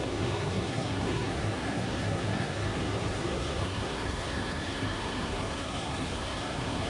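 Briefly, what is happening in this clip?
Helicopter in flight heard from inside the cabin.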